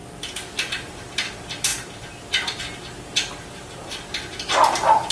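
Light metal clicks and taps of bolt, nut and bracket hardware on a Victory 4x4 roof rack being handled as a nut is fitted onto a bolt, about a dozen scattered clicks. A louder short sound comes about four and a half seconds in.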